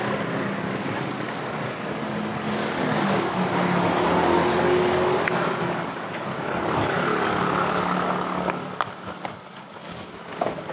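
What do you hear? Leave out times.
Road traffic going past, with vehicle engines swelling and fading.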